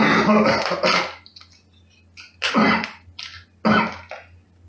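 Three short bursts of throat and mouth sounds from a man eating crawfish: a longer one at the start, then two brief ones about a second apart near the middle and later on.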